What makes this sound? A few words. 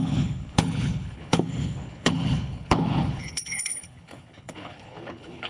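cordless drill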